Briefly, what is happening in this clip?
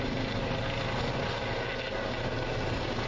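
Eurocopter EC135 twin-engine helicopter climbing away after take-off: steady rotor and turbine noise.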